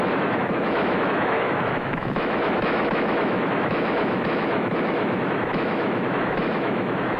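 Hoofbeats of several horses galloping on dry ground, a dense continuous clatter.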